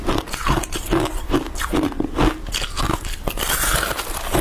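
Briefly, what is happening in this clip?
Freezer frost being bitten and chewed close to a clip-on microphone: a constant run of loud, crunchy, crackling crunches.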